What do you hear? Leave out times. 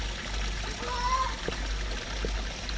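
Water pouring from a small rock waterfall into a garden koi pond, a steady splashing rush.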